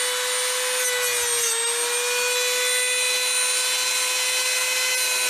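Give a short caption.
Dremel rotary tool with a cut-off disc, running at high speed with a steady high whine. The pitch sags briefly several times as the disc bites into the cracks of an old steering wheel's rim, opening them up for epoxy filler.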